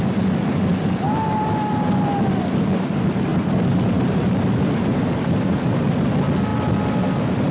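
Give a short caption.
Massed barrage of voladores (festival rockets) launching and bursting without pause, the blasts merging into one steady, low din.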